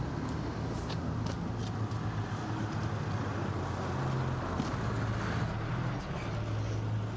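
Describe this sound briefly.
A motor vehicle engine runs nearby over steady street traffic noise, its low hum drifting in pitch. Scattered rustles and clicks come from plastic bags being handled.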